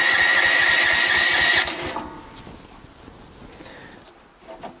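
Mygale 500 micro excavator's electric starter cranking the cold engine, a steady whine over rapid pulses, which cuts off about two seconds in without the engine catching. The engine is cold and has not run for a while.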